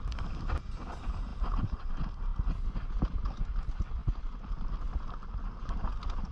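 Mountain bike rolling fast downhill over a rough dirt trail: tyres crunching over leaves and stones while the bike rattles and clatters with many irregular sharp knocks, over a steady low rumble.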